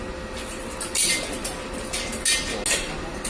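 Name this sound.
engine hoist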